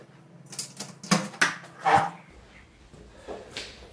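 A few short, sharp clicks and knocks in quick succession, from a snooker player handling the cue ball and cue while settling into a shot.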